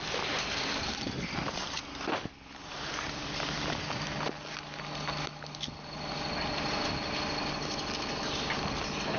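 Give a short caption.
Steady rushing hiss of steam and hot water escaping from a burst district-heating main, with scattered knocks and crunches.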